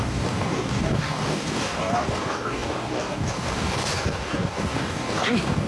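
Wind buffeting the microphone over the wash of moving floodwater, with faint voices and voices growing louder near the end.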